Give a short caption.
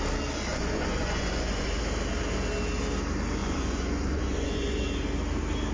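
Diesel engines of a crawler bulldozer and a Zoomlion tracked excavator running steadily as the machines push against a large uprooted tree stump.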